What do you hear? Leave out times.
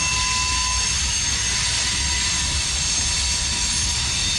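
Freight cars of a passing freight train, covered hoppers and boxcars, rolling steadily by on the rails with a continuous loud wheel-and-rail rumble.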